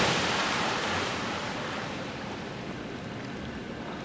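Water splashing in a swimming pool as people thrash their arms, dying away over the first two seconds into a quieter steady wash of moving water.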